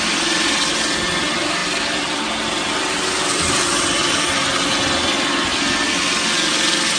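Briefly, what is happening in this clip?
Robot vacuum cleaner running: a steady whirring hum of its motor and brushes.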